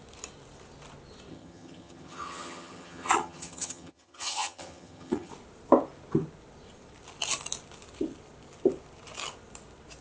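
Plastic cling film crinkling in a run of short, sharp crackles as it is stretched and pressed over a glass bowl.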